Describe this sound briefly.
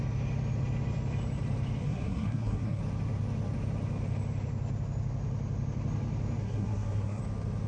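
Steady low drone of a car's engine and tyre noise, heard from inside the cabin while cruising at highway speed.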